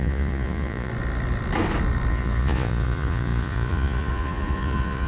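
Steady hum of a running motor, with two sharp knocks about a second apart, the first the louder.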